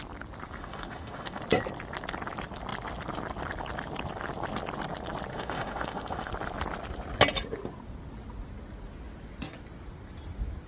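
Catfish curry bubbling and popping at a simmer in a stainless steel pan. About seven and a half seconds in there is one sharp knock, and after it the bubbling is quieter.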